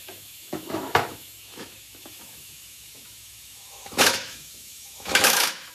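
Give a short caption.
Pneumatic impact wrench turning the screw of a ball joint press, forcing a U-joint bearing cap into a driveshaft yoke. It gives a few short bursts.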